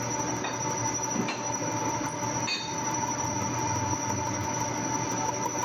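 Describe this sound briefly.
Machine tool running with a steady whine while a narrow 1 mm cutting tool cuts a groove into a spinning metal workpiece.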